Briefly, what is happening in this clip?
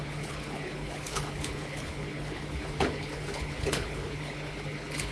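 Wires and plastic connectors being handled inside an opened DVD home-theatre unit: a few scattered small clicks and knocks at irregular intervals.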